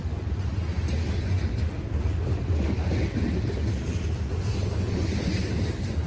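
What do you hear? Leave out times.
Covered hopper cars of a freight train rolling past close by: a steady low rumble of steel wheels on the rails.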